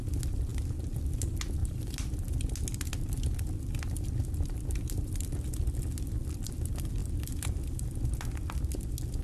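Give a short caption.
Wood fire burning in a fireplace.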